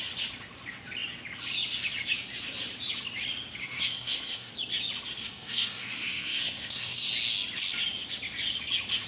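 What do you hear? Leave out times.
Birds chirping and twittering busily.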